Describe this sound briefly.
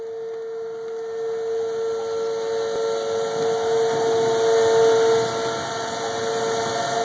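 Outdoor tornado warning siren sounding a steady wail.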